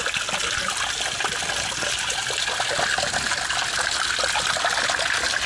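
Small waterfall trickling and splashing over a rock ledge: a steady, hissy rush of falling water with many small splashes.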